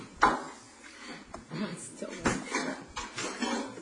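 Indistinct talking between a few people, with a couple of brief clicks about half a second in and again past the middle.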